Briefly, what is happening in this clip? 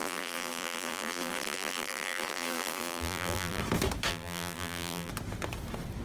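Clear plastic bag crinkling and crackling as hands handle it, reaching inside and smoothing it flat.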